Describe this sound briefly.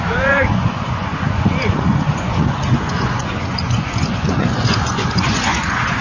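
Low, uneven rumble of wind on a phone microphone outdoors.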